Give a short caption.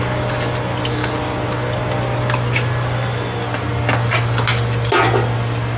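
Scattered light clicks and metal clinks of handling at a metal lathe.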